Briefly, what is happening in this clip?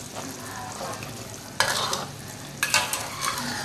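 Sambal chilli paste with squid frying in a wok, hissing steadily.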